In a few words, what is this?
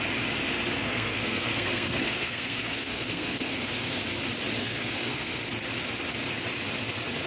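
frying pan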